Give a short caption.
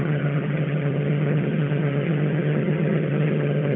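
A steady engine drone holding one pitch throughout.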